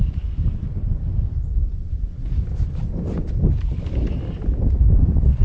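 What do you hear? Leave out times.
Wind buffeting the microphone with a steady low rumble.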